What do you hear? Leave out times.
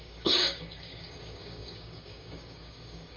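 Five loud sneezes at irregular intervals over the steady hiss of a running shower.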